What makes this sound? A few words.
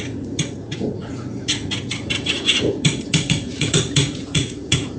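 fork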